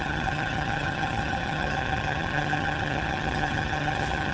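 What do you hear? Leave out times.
Forklift engine idling steadily, with an even whine over it.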